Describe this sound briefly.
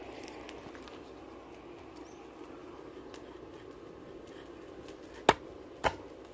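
Hand hammer striking red-hot steel flat bar on a small flat-bar anvil set into a wooden stump: two blows.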